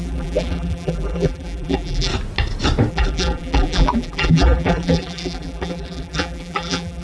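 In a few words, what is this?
knife carving wood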